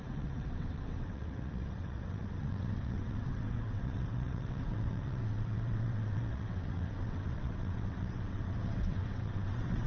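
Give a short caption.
Car engine and tyre noise heard from inside the cabin while driving.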